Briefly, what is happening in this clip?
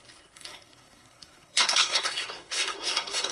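A sharp metallic clink.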